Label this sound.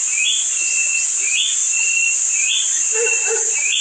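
bird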